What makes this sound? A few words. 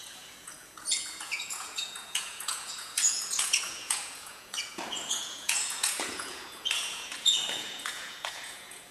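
table tennis ball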